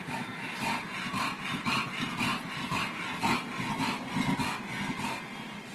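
Noisy, rapid breathing of a snub-nosed dog, about two or three breaths a second.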